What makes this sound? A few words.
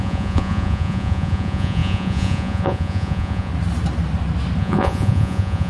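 embroidery hoop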